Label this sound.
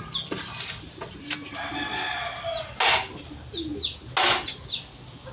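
hammering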